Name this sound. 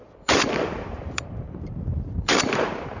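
shotgun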